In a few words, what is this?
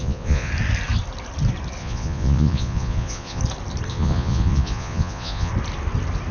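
bird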